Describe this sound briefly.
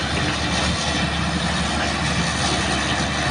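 Hitachi hydraulic excavator's diesel engine running steadily as it works.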